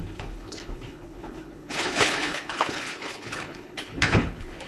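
Someone fetching an item out of sight: a knock at the start, a stretch of rustling handling noise from about two seconds in, and another knock about four seconds in.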